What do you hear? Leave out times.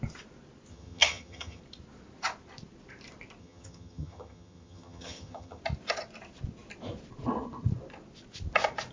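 PCIe power cables and their plastic connectors being handled and plugged into graphics cards: irregular clicks and taps with cable rustle, a few sharper clicks louder than the rest.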